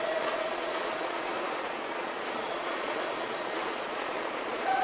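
Railway station platform background noise: a steady, even rushing, with a faint steady tone near the start and another pair of tones starting just before the end.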